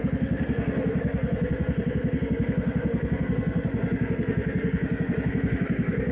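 ATV engine idling steadily with a rapid, even pulse.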